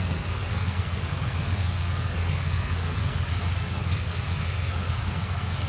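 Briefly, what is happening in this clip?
Forest ambience: a steady high drone of insects over a steady low rumble.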